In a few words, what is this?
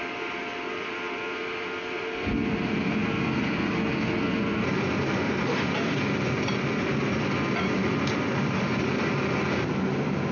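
forge burner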